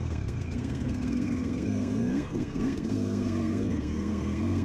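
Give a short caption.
Dirt bike engine revving hard, its pitch rising and falling over and over as the throttle opens and closes.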